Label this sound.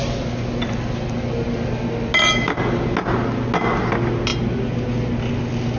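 steam wand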